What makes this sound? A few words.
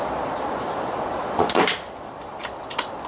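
air rifle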